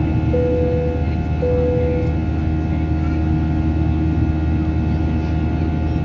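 Cabin noise of a Boeing 737-800 climbing after takeoff: the steady roar of its CFM56-7B turbofan engines, with a constant hum of engine tones. Two short tones at the same pitch sound about a second apart, near the start.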